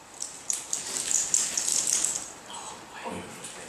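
Liquid poured from a thermos flask, a hissing splash lasting about two seconds. A short murmur of voice follows near the end.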